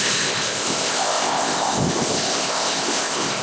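Goat meat sizzling on a charcoal grill: a steady hiss.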